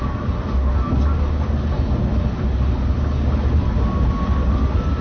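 Steady low rumble inside the cabin of a Scania K360 IB coach cruising at highway speed: drone from the rear-mounted engine mixed with tyre and road noise.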